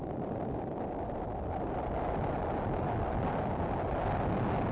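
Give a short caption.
Loud, rough wind buffeting on the camera microphone while riding down a snow slope.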